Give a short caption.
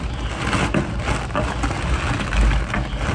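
Plastic hardware bags of screws and wall anchors crinkling, with sharp small clicks and clinks of the metal hardware being handled.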